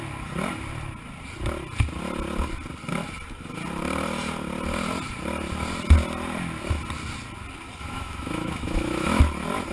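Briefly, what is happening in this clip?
Off-road dirt bike engine revving up and down as it is ridden along a rough trail, with several sharp low knocks over the engine.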